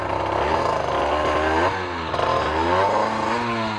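50cc two-stroke dirt bike engine revving up and down several times, the pitch rising and falling in repeated sweeps, as a rider works the bike through deep mud.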